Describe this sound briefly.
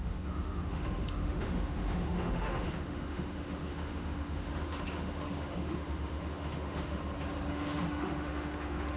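Hyundai HX220AL excavator's diesel engine running steadily under hydraulic load, with a steady hum.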